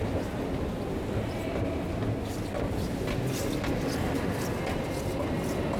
Namur, Belgique - Namur station
Namur station. This place is really busy. In order to represent Namur, I had the moral obligation to go there in rush hour, even if possible on a Friday evening. You can hear in this recording the pedestrian crossing, the red light, the buses, the crowd, the escalators, and then the large service corridor. On the platforms, I let several trains leave, before heading home.